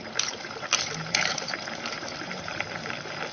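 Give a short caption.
A spatula stirring a pot of simmering soup with clams, shrimp and bottle gourd: clinks and scrapes of the utensil and shells against the pot over a steady bubbling hiss.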